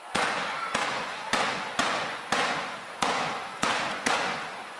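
Fireworks bursting in quick succession: eight sharp bangs about every half second, each trailed by a fading crackling hiss as the white glitter stars burn out.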